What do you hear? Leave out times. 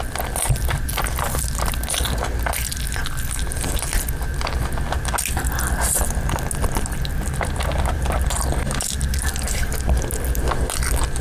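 Close-up eating sounds of a person biting into and chewing saucy chicken pieces by hand: a steady run of small mouth clicks and smacks, over a low steady hum.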